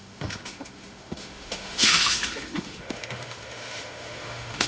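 A short rush of running water from a kitchen sink tap about one and a half seconds in, with a few light clinks of a spoon against a ceramic coffee mug.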